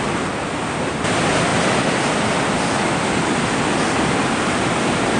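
Mountain stream rushing over boulders in white water, running high after days of heavy rain. A steady rush of water that steps up louder about a second in, then holds.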